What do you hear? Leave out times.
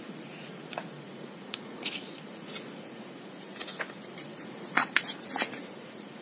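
Foil sachet of grease crinkling faintly as it is handled, with a few scattered crackles and rustles.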